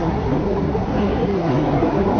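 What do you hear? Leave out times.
New York City subway train pulling out of the station.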